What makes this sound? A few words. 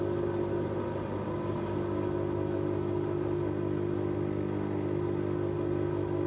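washing machine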